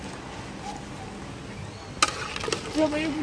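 Metal ladle knocking against a large aluminium cooking pot: one sharp knock about two seconds in, then a few lighter clicks, over a quiet steady background.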